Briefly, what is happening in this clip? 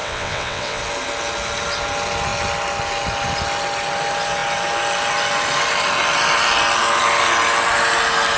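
Electric motor and propeller of a wooden scale RC model boat running at speed.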